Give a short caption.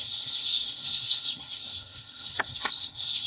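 Baya weavers chattering with a dense run of high chirps.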